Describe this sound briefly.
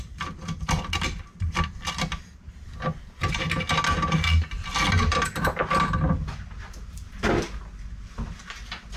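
Irregular metallic clicks and rattles as a saw chain and small tools are handled on a chainsaw bar.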